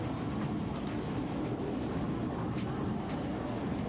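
Electric commuter train running through a station yard, heard from on board: a steady rumble of wheels on rail, with a few faint clicks over rail joints partway through.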